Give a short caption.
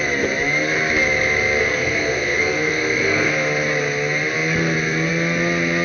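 Small gasoline engine running hard, its pitch wavering up and down as under changing load, over a steady hiss.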